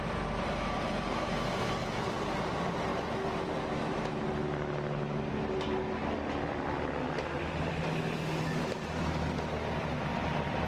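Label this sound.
diesel train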